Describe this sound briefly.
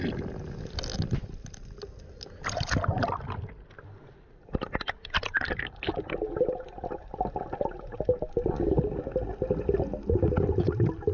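Water sloshing and gurgling around a diver's camera.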